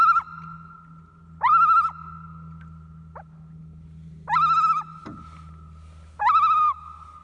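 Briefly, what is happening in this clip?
Common loon calling.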